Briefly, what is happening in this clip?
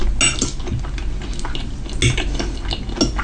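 Close-miked chewing of soft food, ham and potato gratin with peas, with a metal fork clicking and scraping on a ceramic plate in short sharp ticks scattered throughout.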